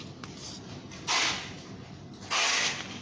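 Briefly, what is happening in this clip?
Pages of a paper instruction booklet being turned by hand.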